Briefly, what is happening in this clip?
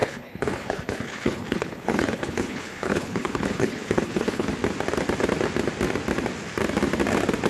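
Aerial fireworks bursting one after another, a dense, unbroken run of sharp bangs and crackling.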